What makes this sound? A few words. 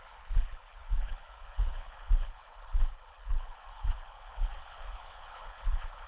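footsteps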